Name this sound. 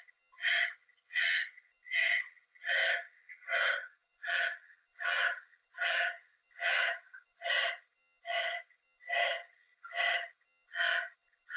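breathing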